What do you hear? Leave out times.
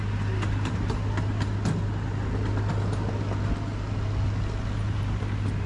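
Miniature amusement-park train running steadily along its track: a low, even engine drone under the rumble of the wheels on the rails, with a few sharp clicks.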